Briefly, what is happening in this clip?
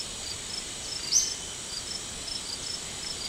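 Insect chorus.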